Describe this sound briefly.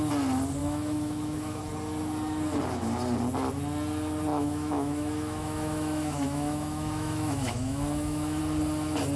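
Electric grass trimmer running with a steady whine.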